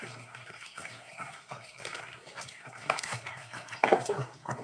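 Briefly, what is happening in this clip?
Water pouring from a tipped one-gallon plastic jug and splashing into a 7-gallon fermenter of malt-extract wort.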